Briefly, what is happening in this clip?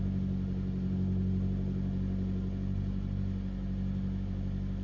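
Toyota Corolla four-cylinder engine through a Borla S-Type cat-back exhaust, heard at the tailpipe.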